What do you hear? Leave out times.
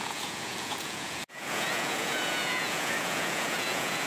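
Rushing water running steadily and loudly, as from a fast stream or falls.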